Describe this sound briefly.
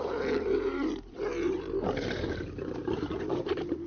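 Lions snarling and growling in a fight over a kill: a lioness attacks cubs at a carcass and they snarl back, in loud bouts broken by short pauses.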